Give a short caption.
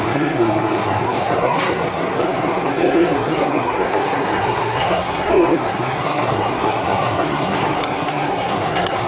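Bus engine running and road noise heard from inside the moving bus, a steady hum with a couple of sharp rattles.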